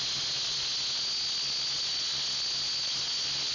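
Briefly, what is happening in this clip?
A drone's electric motors and propellers whining steadily in flight, loud and close, the whine stepping up and down in pitch a few times as the motor speed changes.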